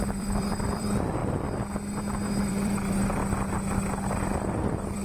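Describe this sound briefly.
TBS Discovery quadcopter's electric motors and propellers running steadily, heard close up through the camera it carries, over a rushing hiss of air.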